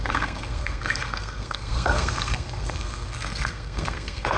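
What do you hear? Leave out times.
A metal spoon stirring and turning raw chicken pieces in a thick, wet cornflour-and-egg marinade in a bowl: irregular wet stirring strokes with scrapes of the spoon against the bowl.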